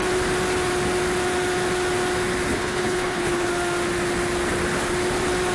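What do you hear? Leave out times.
Onboard sound of a Multiplex DogFighter RC plane's electric motor and propeller in flight: a steady whine over loud wind rush on the microphone.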